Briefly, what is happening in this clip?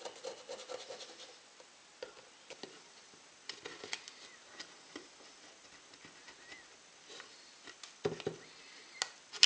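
A double-edged razor blade scraping the surface of an old wooden tray, flaking off a dried white coating. Scattered scrapes come first.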